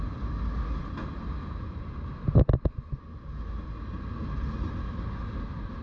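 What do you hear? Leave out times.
Freight train of autorack cars rolling past over a grade crossing: a steady rumble and clatter of steel wheels on the rails.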